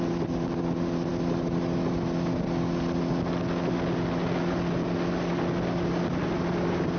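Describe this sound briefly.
Bass boat outboard motor accelerating.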